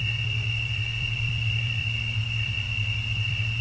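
Pause between speech: a steady low hum with a thin, steady high-pitched tone above it, the background noise of the recording.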